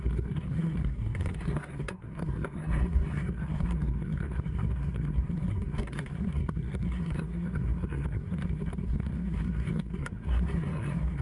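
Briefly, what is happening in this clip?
Mountain bike ridden fast down a rough, stony track, picked up by a camera on the bike: a steady low rumble with frequent small knocks and rattles.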